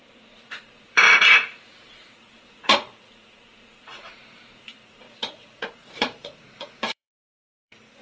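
Small dish and plastic bowl clattering and clinking as ingredients are tipped onto raw fish: a loud double clatter about a second in, a single sharp knock a little later, then a run of lighter clicks.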